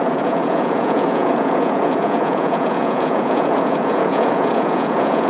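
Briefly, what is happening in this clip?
Steady cabin noise of an Airbus A321-211 in flight, heard beside the wing: the even rush of airflow with the hum of its CFM56 turbofan engines and a faint thin high whine.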